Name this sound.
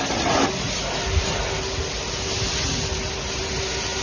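pressure washer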